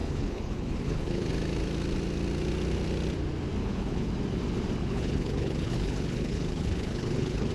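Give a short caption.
Rental go-kart's 200cc engine running under load, heard from the driver's seat.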